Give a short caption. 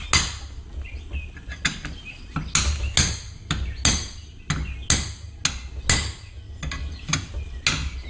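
A hammer striking a metal tool held against the stuck gear on a MerCruiser Alpha One outdrive's input shaft, trying to knock the gear loose.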